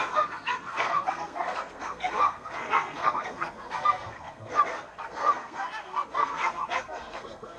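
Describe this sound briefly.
Several dogs in kennel runs barking and yipping together in a steady stream of short, overlapping barks.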